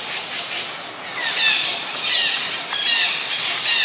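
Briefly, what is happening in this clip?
Birds chirping.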